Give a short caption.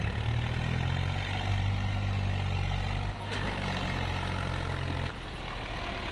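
Swaraj tractor's diesel engine running hard under load as it strains to pull a loaded trolley out of deep wet sand.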